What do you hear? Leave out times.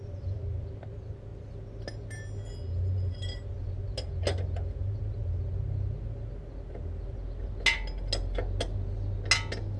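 Metal spanner clinking on a motorcycle's rear axle nut as it is tightened: sharp, irregular metallic clinks, some coming in quick little clusters.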